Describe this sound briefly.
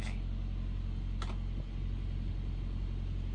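Diesel truck engine idling with a steady low drone, with a few sharp metallic clicks as a wrench and the air governor are handled.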